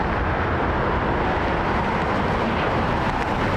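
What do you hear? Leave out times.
Steady rumble of airliner jet engines on the ground.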